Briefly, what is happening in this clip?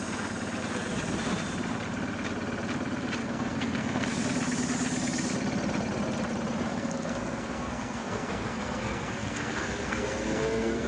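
ET2 DC electric multiple unit pulling away from a platform, its wheels rumbling over the rails and its traction drive whining, the whine climbing in pitch as the train gathers speed.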